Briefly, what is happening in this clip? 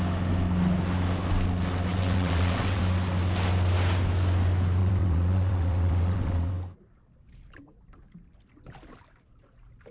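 Outboard motor of a small motorboat running at a steady cruising speed, with wind and hissing spray over the hull.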